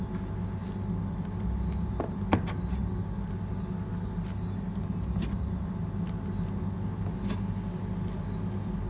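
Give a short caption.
Plastic tongs clicking and tapping against a plastic container as a salad is tossed.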